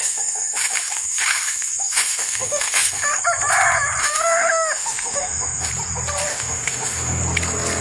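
A rooster crowing once, a call of about a second and a half starting about two and a half seconds in, over a steady high-pitched tone and scattered clicks.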